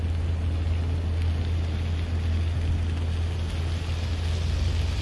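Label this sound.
frying food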